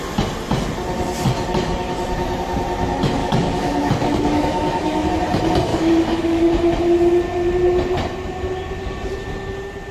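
Nankai local electric train pulling out of the station: wheels clacking over rail joints, with a motor whine that rises a little in pitch as it speeds up and fades near the end.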